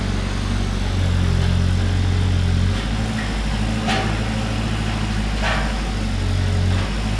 Nice weather for binaural recordings.
The infinite variety of noises is infinite.
Rijeka, Croatia, February 2013